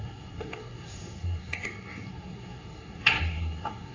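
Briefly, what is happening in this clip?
Scattered clinks and knocks of kitchenware as spice ingredients are tipped from a bowl into a blender jar.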